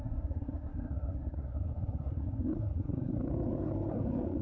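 A 250cc motorcycle engine running steadily on a rough off-road track. A sharp clatter comes about two and a half seconds in, and a wavering higher drone joins over the last two seconds.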